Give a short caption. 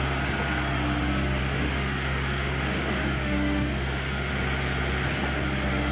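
Truck-mounted concrete pump running steadily while pumping concrete.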